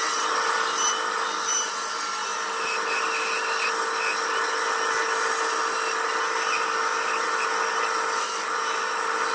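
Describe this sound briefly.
Narrow-bladed electric bench saw running steadily while cutting through a thick pallet-wood board.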